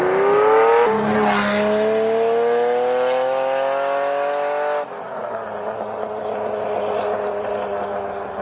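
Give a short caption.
Ferrari Testarossa's flat-12 engine running at a steady note.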